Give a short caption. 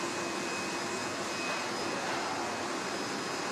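Chocolate depositor and biscuit production line running: a loud, steady machine hiss with a thin high whine over it.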